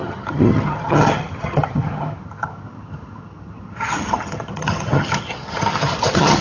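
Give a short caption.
A picture book being handled and its page turned: paper rustling and sliding.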